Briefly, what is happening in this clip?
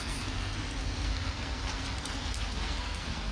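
Steady rain falling, with scattered drops ticking close by over a low rumble.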